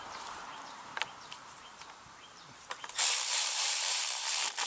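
A ratchet and socket running a bolt down on a small Briggs & Stratton engine: a few light clicks, then about three seconds in a loud, fast high-pitched ratcheting rasp that lasts under two seconds.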